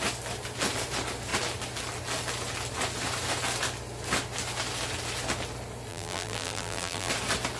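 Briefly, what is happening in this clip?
Plastic zip-top bag holding flour and seasonings being handled and shaken, crinkling and rustling rapidly.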